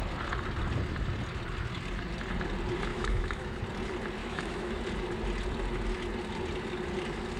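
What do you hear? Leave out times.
Wind on the microphone and steady road rumble from riding a bicycle along a busy city road.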